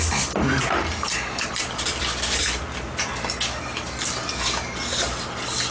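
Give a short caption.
Close-up eating noises: chewing and lip-smacking, with scattered small clicks of chopsticks and dishes.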